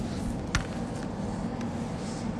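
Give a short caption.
Steady low room hum.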